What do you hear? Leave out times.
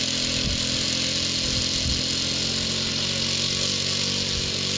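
Seagull Decathlon 120 RC tow plane's engine running steadily on the ground at an even pitch, with a strong hiss from the propeller over the engine note.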